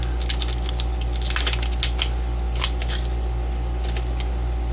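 Crinkling of a silver anti-static bag as a small circuit board is worked out of it: a scatter of irregular light crackles and clicks over a steady low electrical hum.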